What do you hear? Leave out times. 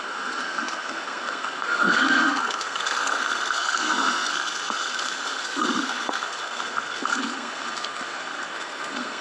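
Lake water sloshing and splashing close by as a diver moves at the surface, over steady rain on the water.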